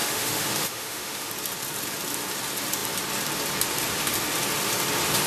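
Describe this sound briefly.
Bone-in pork chops sizzling on a hot griddle top: a steady frying hiss.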